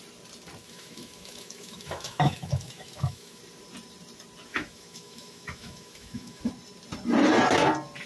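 Cookware being handled in a home kitchen: a few light knocks and clinks, then a louder rattling clatter of metal cookware near the end, as a sheet pan is fetched.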